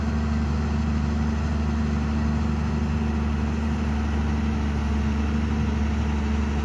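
Caterpillar hydraulic excavator's diesel engine running steadily as the machine digs and lifts a bucket of soil from a trench.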